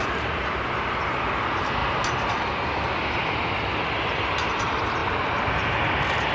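Jet airliner engines, a steady rushing noise that grows slightly louder near the end.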